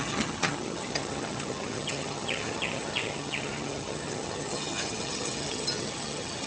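Batter dropped into hot oil in an aluminium pot over a wood fire, the oil sizzling and crackling more densely from about five seconds in. A bird gives four short falling chirps about halfway through, over a steady background hiss.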